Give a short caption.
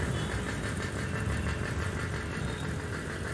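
Cars and motorcycles driving slowly round a hairpin bend one after another, their engines running at low speed with tyre noise.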